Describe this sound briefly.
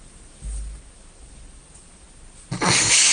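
A woman stifling a laughing fit: two long, breathy puffs of laughter.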